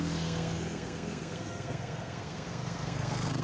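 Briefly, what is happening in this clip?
A motor running steadily with a low hum, swelling and easing off several times.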